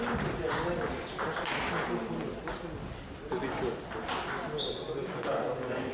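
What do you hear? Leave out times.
Table tennis ball being struck by rubber paddles and bouncing on the table in a rally: a string of sharp, irregular clicks, with voices talking in the hall.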